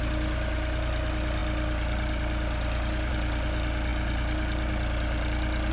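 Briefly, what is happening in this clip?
New Holland 3630 TX Plus tractor's three-cylinder diesel engine running steadily under load at about 1700 rpm, pulling a disc harrow through ploughed soil. The pitch holds even throughout.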